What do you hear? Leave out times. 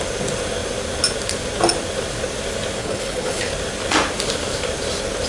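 A few short, sharp metal clicks and taps as the brass and aluminium parts of a Rosco hand coffee grinder are taken apart and handled.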